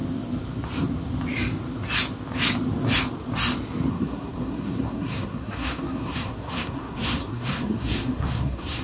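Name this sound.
pastry brush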